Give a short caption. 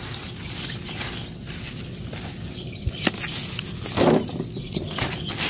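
Bush bean plants rustling and clicking as the pods are picked by hand.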